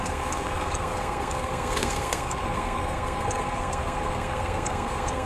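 Room tone with a steady hum and faint, irregularly spaced light ticks, with two slightly sharper clicks about one and a half seconds in.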